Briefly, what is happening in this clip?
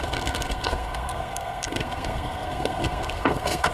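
Handling noise: light clicks and taps as a cassette deck's plastic chassis and circuit boards are fitted back together by hand.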